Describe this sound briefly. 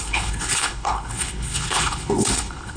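Nested plastic measuring cups being unpacked and handled: a handful of sharp, irregular clicks and knocks of plastic against plastic.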